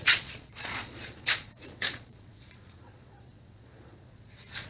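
Nylon fishing net and cord swishing as they are pulled through the hands while being measured off. There are four quick strokes about half a second apart, then two more near the end, over a steady low hum.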